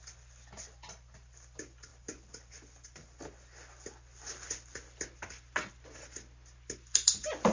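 A dog sniffing at a jar holding latex scent, with scattered small clicks and rustles, and a short falling whine near the end.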